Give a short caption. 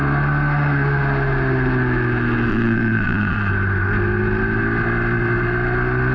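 Small racing motorcycle's engine, heard onboard, running hard in a race: the revs drop and pick up again several times through the corners.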